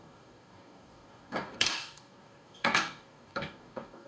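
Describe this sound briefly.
Glass marbles running through a wooden gravity marble toy.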